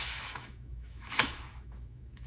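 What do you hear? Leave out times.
A red vinyl LP being slid into its black inner sleeve, and the sleeve into the album jacket: several bursts of rustling and sliding.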